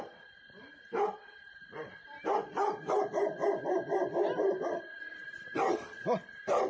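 Dogs barking: a few single barks, then a fast run of short, yappy barks for a couple of seconds, then several louder barks near the end.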